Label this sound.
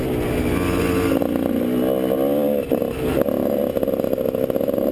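motorcycle engine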